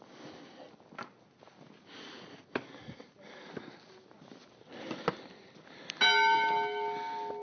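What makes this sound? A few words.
church bell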